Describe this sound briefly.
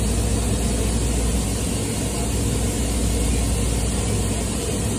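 Steady low mechanical rumble and hum, unchanging throughout, with no birdsong standing out.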